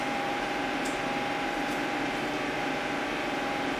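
Steady machine drone of an electric fan or blower running, an even hum with a constant whine over it. A couple of faint light ticks sit on top, about a second apart.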